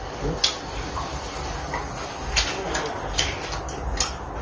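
Eating sounds from sucking on and peeling a prawn by hand: about six short, sharp wet smacks and clicks, scattered unevenly.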